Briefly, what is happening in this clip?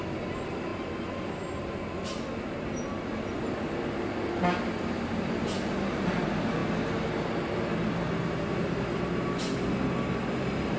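Heavy diesel trucks pulling round a steep hairpin bend, their engines running loud and getting louder as a truck passes close.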